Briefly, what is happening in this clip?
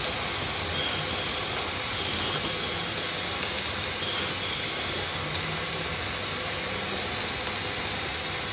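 Steady hiss of steam escaping from a small live-steam boiler and Stuart Models James Coombes table engine.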